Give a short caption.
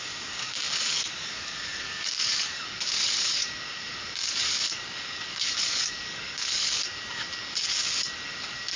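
MIG welder laying short stitch welds on a steel frame.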